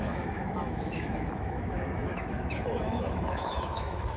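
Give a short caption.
Outdoor ambience at height: wind rumbling on the microphone, with small birds chirping now and then.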